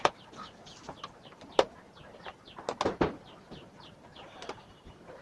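A few faint clicks and taps of a screwdriver on the plastic base of an induction stove as its screws are driven back in: one near the start, one about one and a half seconds in and a small cluster a second later. Faint bird chirps sound in the background.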